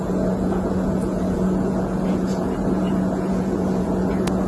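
Steady hum with one constant low tone over even background noise, unchanging throughout: room tone.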